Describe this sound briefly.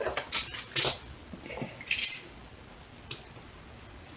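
Small plastic zip bags of diamond-painting drills being handled: short, scattered rustles and clicks.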